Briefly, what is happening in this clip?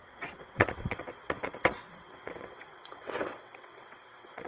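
Close-up eating sounds as two people eat squid adobo and rice by hand: scattered wet smacks and chewing, with occasional knocks of a spoon or hands on plates.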